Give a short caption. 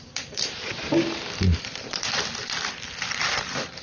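Dry bean pods being split and shelled by hand over a plastic bag.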